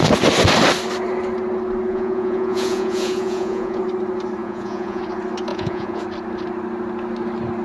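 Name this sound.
hand tools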